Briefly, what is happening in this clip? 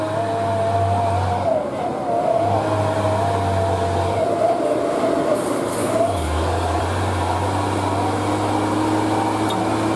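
Diesel engine of a loaded Hino 500 dump truck labouring up a steep grade.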